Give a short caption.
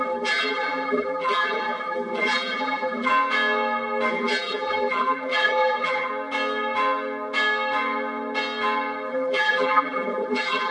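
Two historic church bells swinging and ringing together in a full peal, heard close up in their wooden bell frame.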